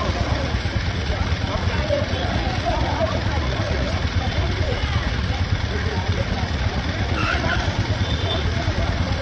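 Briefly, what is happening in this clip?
Scattered voices of several people talking in the background over a steady low rumble of an idling bus engine.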